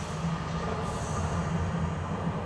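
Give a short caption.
A steady, dense low rumbling drone with short higher noises coming and going throughout: a dark horror ambience.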